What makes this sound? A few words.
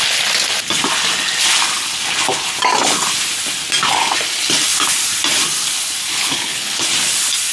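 frying food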